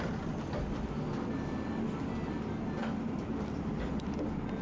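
Steady hum and rumble inside a Kintetsu limited express passenger car, with a few light knocks.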